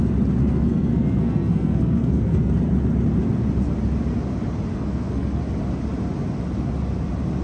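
Steady low rumble of an Airbus A340-300 economy cabin in cruise flight, the engine and air noise heard from a passenger seat, easing slightly in level after the middle.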